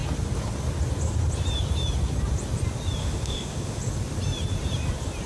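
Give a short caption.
Outdoor paddock ambience: a low wind rumble on the microphone with faint, scattered bird chirps.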